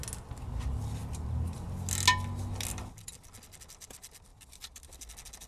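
Metal scraping and rapid clicking as the 12 mm bolts are worked out of a rear sway bar bracket on the axle. A low steady hum runs under the first half, then a fast run of light clicks follows.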